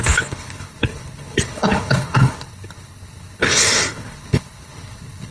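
A few faint, short clicks in quick succession, then a short breathy exhale about three and a half seconds in.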